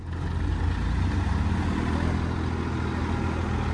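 Massey Ferguson DI tractor's three-cylinder diesel engine running steadily under load as the tractor and its trailer struggle in deep mud, the big rear tyre churning through the mire. A single sharp click comes right at the start.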